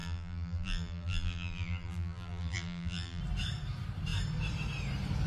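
Alexandrine parakeets calling: short, repeated calls at irregular intervals, over a steady low rumble.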